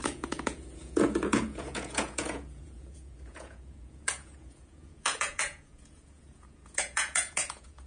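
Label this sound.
hiss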